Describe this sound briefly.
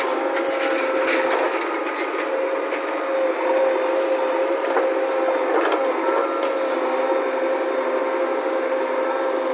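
JCB backhoe loader running steadily with a whine while its backhoe bucket digs soil.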